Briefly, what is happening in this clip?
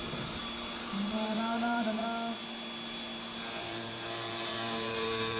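Electric power sander running against a body panel: a steady motor whine over a rubbing, abrasive noise.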